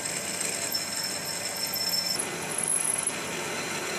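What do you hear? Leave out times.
Metal lathe running with a twist drill in the tailstock chuck drilling into a spinning gear blank, opening out the bore with successively larger drills.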